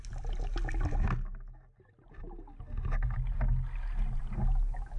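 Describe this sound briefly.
Underwater sound picked up by a camera in a waterproof housing.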